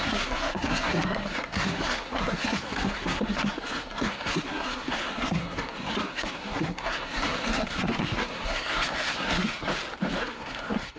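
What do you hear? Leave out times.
An airsoft player's running footsteps with gear rustling and hard panting breath as he moves across grass.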